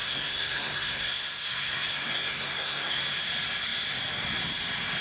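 Saab 37 Viggen's Volvo RM8 afterburning turbofan running steadily, a constant jet rush with a high whine.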